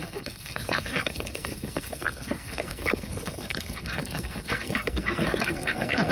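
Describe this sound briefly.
Several white ducks in a feeding frenzy on diced cucumber in a plastic scoop: rapid clacking and snapping of bills against the plastic, with quacking.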